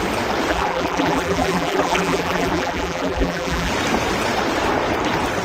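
Steady wash of small waves lapping at a lakeshore, with light wind.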